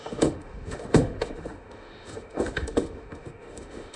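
Plastic filament spool being slid onto and seated on its holder inside a 3D printer: several separate knocks and clicks of handling, the loudest a little past a second in, and a quick cluster of them near three seconds.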